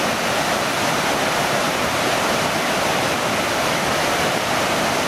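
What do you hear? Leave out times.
Fast mountain stream rushing in whitewater over boulders: a steady, loud rush of water with no breaks.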